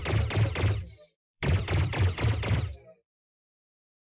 Sound effects > Other
06 - Weaponry - T-51 Carbine B
Hi-tech carbine. Burst fire.